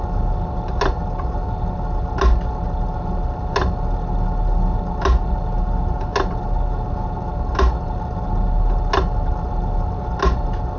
Sound effects > Other mechanisms, engines, machines
COMAv-Blue Snowball Microphone, MCU Projector, Film, Switch, 8mm, Super 8 Nicholas Judy TDC
Bell and Howell 8mm-Super 8 film projector switching from 8mm to super 8 and back.